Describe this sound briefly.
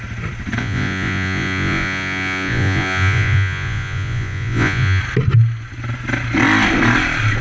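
Enduro dirt bike engine running at low revs as it labours through a muddy stream crossing, with short surges of throttle.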